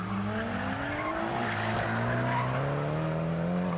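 A drift car's engine revving hard, its pitch climbing steadily for about four seconds before dropping away at the end, over the hiss of its tyres skidding.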